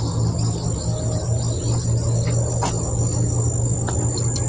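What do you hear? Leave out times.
Insects keep up a steady, faint, high-pitched trill.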